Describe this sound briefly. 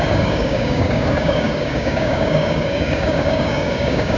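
Level-crossing alarm bells ringing steadily while a KiwiRail container freight train approaches, growing louder.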